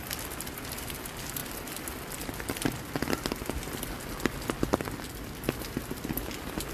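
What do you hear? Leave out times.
Rain falling steadily, many small drops hitting close to the microphone.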